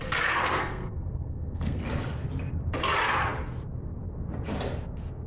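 Long-handled pool brush scrubbing the tiled floor of an empty swimming pool: scraping strokes, two louder ones about half a second and about three seconds in, with fainter strokes between.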